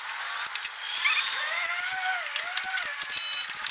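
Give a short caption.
Socket ratchet clicking in short runs, with metal tools clinking, as a front coilover mounting bolt is loosened.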